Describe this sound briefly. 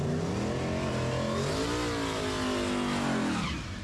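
Drag-racing car accelerating hard down the strip past the camera, its engine note climbing.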